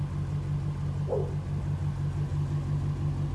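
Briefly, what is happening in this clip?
A vehicle engine idling, a steady low hum that holds without change.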